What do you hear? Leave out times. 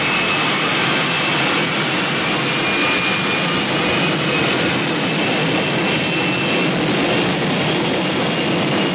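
Westinghouse jet engine fitted to a school bus, running steadily: a loud rush with a high turbine whine that shifts a little in pitch now and then.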